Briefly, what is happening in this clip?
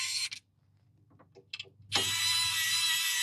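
Fantik E1 electric precision screwdriver running as it drives the feeder's mounting screws.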